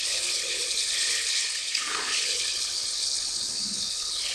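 Unniyappam batter frying in hot oil in the wells of a cast-iron unniyappam pan: a steady, even sizzle as ladlefuls of batter go into the oil, with a single light click about two seconds in.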